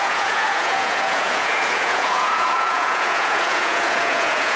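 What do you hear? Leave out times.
Crowd applauding steadily, with a few held high-pitched calls ringing out over the clapping.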